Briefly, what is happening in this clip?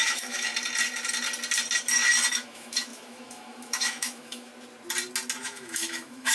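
Metal clinking and clanking as a homemade steel screw clamp is handled and clamped onto steel plate and square tubing on a steel welding table.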